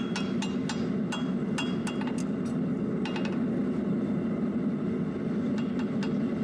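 Farrier's hand hammer striking a red-hot steel keg horseshoe on the anvil while forging an extended heel: about a dozen ringing blows at roughly three a second, stopping about three seconds in. A steady low hum lies underneath.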